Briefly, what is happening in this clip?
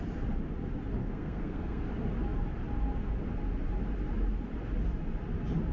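Seoul subway train running: a steady low rumble of wheels on track, with a few faint short squeals and clicks.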